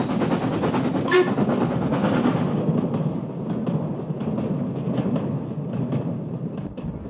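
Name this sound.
steam train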